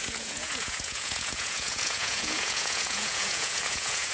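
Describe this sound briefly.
Potatoes and tomatoes frying in hot oil in a kadai.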